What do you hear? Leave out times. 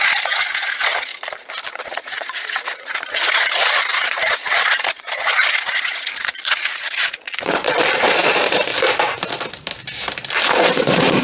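Silver 260Q latex modelling balloon rubbing and crinkling against the hands as it is bent and twisted, with brief pauses and a few sharp clicks.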